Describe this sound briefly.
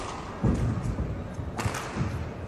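Indoor badminton court between rallies: players' shoes squeaking and thudding on the court mat, with scattered sharp taps.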